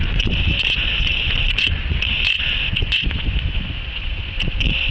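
Footsteps through grass with a loud low rumble of wind and handling noise on a handheld camera's microphone, broken by irregular short thuds and clicks.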